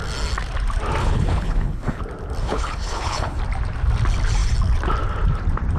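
Wind rumbling on the microphone over water lapping, with a few short light clicks and splashes.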